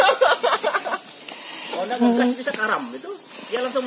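Steady high-pitched drone of insects in the rainforest, running unbroken under men's voices talking at times.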